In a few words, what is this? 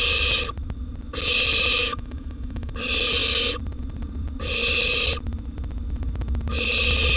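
barn owl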